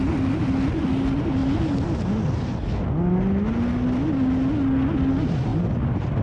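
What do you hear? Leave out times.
Race stand-up jet ski with a modified Kawasaki SX-R 160 engine running flat out. Its note drops and climbs back again and again as the throttle is eased and reopened through the buoy turns, over the rush of spray and wind.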